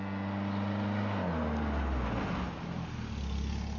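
A car driving up and passing close, its engine note dropping in pitch about one and a half seconds in, with tyre noise swelling and then fading.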